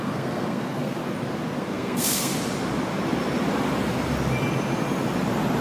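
Steady city road traffic, the low rumble of idling and passing cars and heavy vehicles. About two and a half seconds in, a short, loud hiss of air from a heavy vehicle's air brakes cuts through and quickly fades.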